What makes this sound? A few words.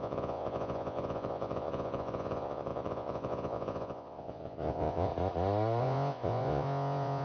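chainsaw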